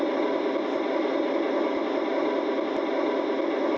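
Sound decoder of an LGB G-scale Southern Pacific SD40 model locomotive playing a steady diesel engine rumble through the model's small speaker.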